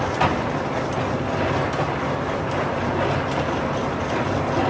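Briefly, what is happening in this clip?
Large belt-driven ball mill drum turning, its charge tumbling inside as it grinds ceramic raw material, a steady rumble with a couple of sharper knocks.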